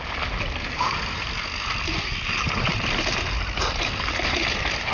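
Mountain bike running down a dirt and leaf-covered trail: tyres rolling and the bike rattling with scattered clicks and knocks over small bumps, over a steady rumble of wind on the camera microphone.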